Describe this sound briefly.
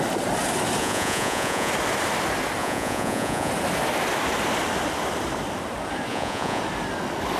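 Ocean surf breaking and washing up the beach.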